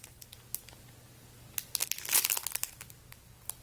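Clear plastic packaging bag crinkling as it is handled with a squishy toy inside; scattered crackles, with the loudest cluster a little past halfway.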